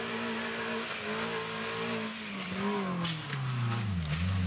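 Off-road 4x4's engine held at high revs as it crawls along a steep forest slope, then the revs fall away about three seconds in and settle lower. A few sharp cracks come near the end.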